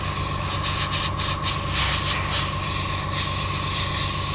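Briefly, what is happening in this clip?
A 0.3 mm airbrush spraying undiluted black primer: a steady hiss of air and paint that flickers as the trigger is worked, over a low hum.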